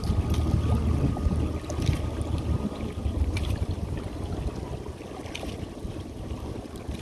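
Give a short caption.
A skiff's motor idling low and steady as the boat creeps along a crab trotline, with water washing at the hull and scattered light clicks and knocks.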